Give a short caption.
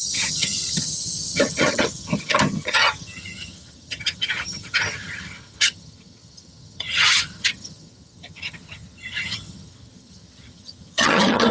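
Putty knives scraping and smearing two-part epoxy fairing compound as it is mixed on a scrap of foam board: irregular scrapes and squeaks.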